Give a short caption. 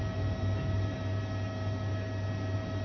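Steady low electrical hum, like mains hum, with faint steady high tones above it and nothing else.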